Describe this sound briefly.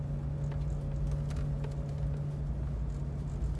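In-cabin sound of a 1997 Land Rover Discovery I driving at a steady cruise: an even engine drone with low road rumble and scattered light clicks and rattles.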